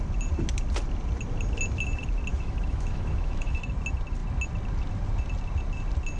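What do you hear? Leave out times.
Steady wind rumble on the microphone of a moving bicycle, with motor vehicles passing in the next lane.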